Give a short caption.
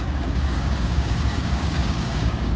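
A pair of Norfolk Southern diesel freight locomotives running light along the tracks.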